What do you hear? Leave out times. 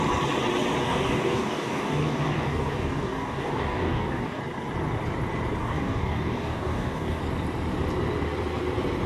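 Heavy diesel truck tractor units (a DAF XF, a Volvo FH and Scanias) pulling away one after another in a convoy, their engines running steadily.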